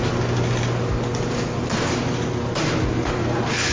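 BMX bike rolling along a hard floor, its freewheel ratchet ticking, over a steady low hum. Three sharper knocks come in the second half.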